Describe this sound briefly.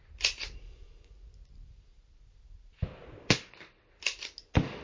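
Henry pump-action .22 rimfire rifle firing .22 LR rounds.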